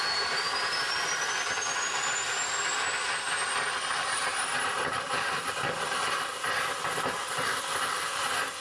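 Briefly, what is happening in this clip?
Homemade turbojet built from a car turbocharger, with a cocktail-shaker combustion chamber, running: a steady roar of burning fuel and rushing air.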